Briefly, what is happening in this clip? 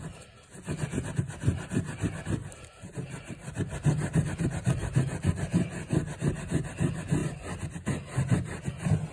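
Hand brush scrubbing carpet pile in rapid back-and-forth strokes, agitating a paint-removing solution into paint spots by hand.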